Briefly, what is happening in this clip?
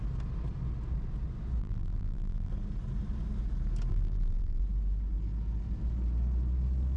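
Car on a wet road heard from inside the cabin: a steady low rumble of engine and tyres.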